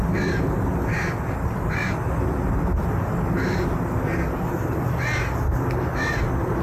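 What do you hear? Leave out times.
Crow cawing.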